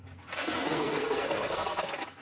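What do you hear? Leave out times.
A car tyre crushing things on asphalt.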